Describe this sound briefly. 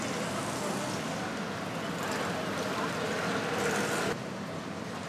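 Busy street-market ambience: indistinct background voices over a steady din.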